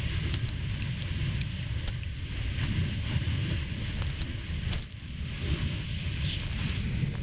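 Jet blast from a twin rear-engined airliner spooling up for takeoff: a loud, heavy rumbling roar and wind buffeting the microphone, with scattered sharp ticks. The blast eases briefly about five seconds in.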